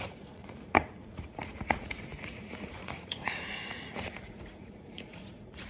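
Fabric rustling as a satin drawstring pouch is untied and opened by hand, with a few sharp taps or clicks from handling, the loudest about half a second in and another about one and a half seconds in.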